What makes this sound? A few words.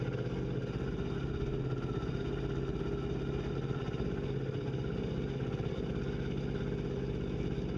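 boat engine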